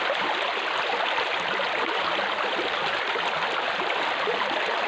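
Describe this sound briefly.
Water rushing steadily along an open metal-plate aqueduct flume, a continuous even rush of flowing water.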